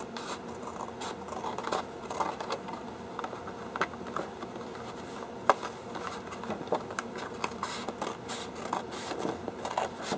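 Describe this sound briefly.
Scissors cutting a long strip off a sheet of posterboard.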